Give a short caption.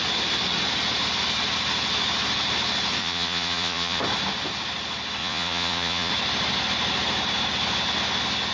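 A belt-driven band sawmill running steadily.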